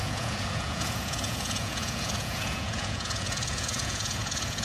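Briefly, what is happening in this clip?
Diesel-electric locomotive (DL560C / WDM-3A) engine giving a steady low drone as the train pulls into the station.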